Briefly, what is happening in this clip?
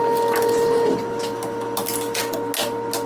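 Scattered clicks and taps of tools and metal parts being handled while a Showa A-Kit motocross shock is taken apart.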